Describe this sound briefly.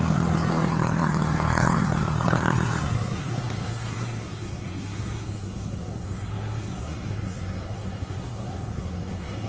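Quad (ATV) engines running and revving, their pitch rising and falling as the riders throttle up and ease off across the sand.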